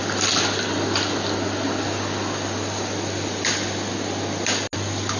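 Steady low electric hum with a hiss from running aquarium equipment such as pumps and filters, with a few short clicks and knocks.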